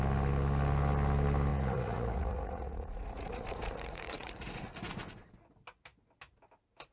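Comco Ikarus ultralight's propeller engine idling, then shut down about one and a half seconds in, its pitch dropping as it runs down and stops. A few short clicks follow near the end.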